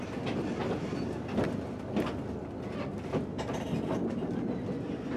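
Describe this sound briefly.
Two-foot narrow-gauge passenger train rolling along, heard from aboard.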